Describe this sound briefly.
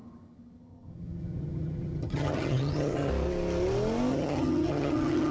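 Audi TT RS drag car's turbocharged five-cylinder engine at full throttle on a 0-60 mph launch, the revs climbing and dropping back through several gear changes.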